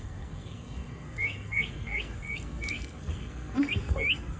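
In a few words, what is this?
bird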